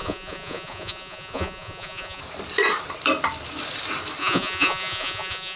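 Eggs frying in a pan with a steady sizzle, and a few sharp clicks partway through.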